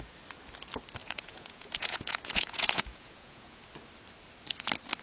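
Foil wrapper of a trading card pack crinkling as it is handled: a few light ticks, then a dense crinkling run of about a second, and a shorter one near the end.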